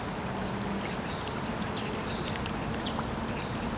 대한민국 서울특별시 서초구 양재동 126-1 :Yangjaecheon, Summer, Underpass Sewage - Yangjaecheon, Summer, Underpass Sewage
A recording at Yangjaecheon stream underpass.
birds chirping, rain gutter sound
여름 비온뒤 양재천 굴다리, 새소리, 빗물받이